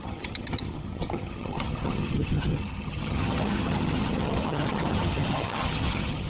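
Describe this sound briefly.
Mountain bike riding down a muddy, leaf-strewn trail: tyres rolling through mud and wet leaves, with frequent knocks and rattles from the bike over bumps, and louder stretches on rougher ground.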